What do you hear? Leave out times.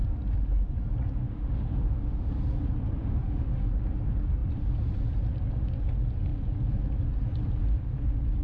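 Wind buffeting an action camera's microphone while cycling, heard as a steady low rumble, with riding noise under it.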